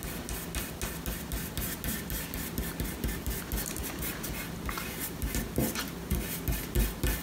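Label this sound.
finger rubbing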